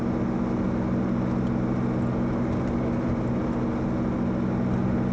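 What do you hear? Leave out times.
Car engine and road noise inside the cabin while driving: a steady, unchanging drone with a low hum.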